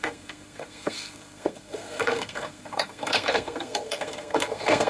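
Sigamay Big Shot die-cutting machine and its clear plastic cutting plates and magnetic platform being handled and moved across a craft table: scattered light clicks and taps at first, then a busier run of clicks and knocks in the second half, the loudest near the end.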